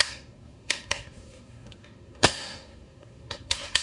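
Diana Stormrider .177 PCP air rifle firing once, a sharp pop about two and a half seconds in. Several lighter snapping clicks from the rifle's action come before and after the shot.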